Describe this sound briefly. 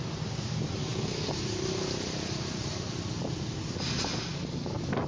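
Road traffic.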